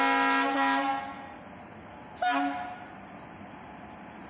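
WAGC3 locomotive (a diesel converted to electric) sounding its horn: a long blast that cuts off about half a second in, then one short toot about a second and a half later. After the toot comes the steady rumble of the locomotive rolling past.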